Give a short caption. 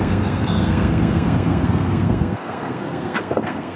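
Hydraulic excavator's diesel engine running steadily under load as it digs and swings mud, with a few sharp clanks.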